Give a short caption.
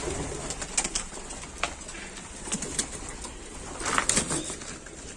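Domestic pigeons cooing softly, with a few scattered light clicks and rustles.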